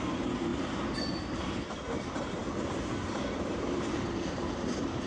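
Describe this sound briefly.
Loaded coal gondolas of a slow freight train rolling past, steel wheels clattering over the rail joints.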